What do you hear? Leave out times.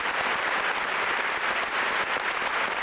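Theatre audience applauding steadily in a dense, even clatter of many hands.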